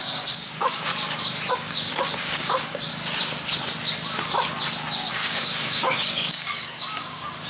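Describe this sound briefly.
Chickens clucking.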